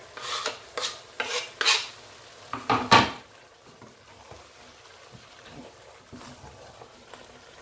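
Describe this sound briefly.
Wooden spatula stirring thick egusi soup in a stainless steel pot.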